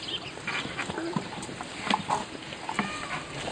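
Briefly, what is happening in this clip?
Bull terrier whining faintly in short, wavering cries, with scattered clicks and scratches from its claws and chain collar.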